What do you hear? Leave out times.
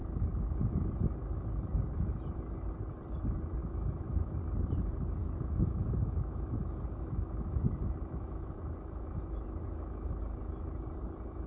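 Vehicle running with a steady low rumble and a faint hum as it moves slowly along a dirt road.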